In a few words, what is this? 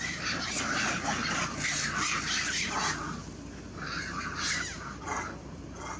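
monkey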